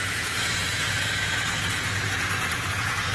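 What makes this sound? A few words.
model train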